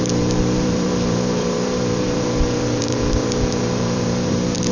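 Steady electrical hum with a layer of hiss and no clear sound event, only a few faint ticks.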